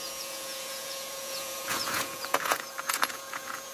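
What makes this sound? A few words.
welding arc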